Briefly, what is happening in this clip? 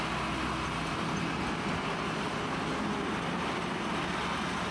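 Diesel engine of a UNAC 300RR² road-rail brush-cutting machine running steadily.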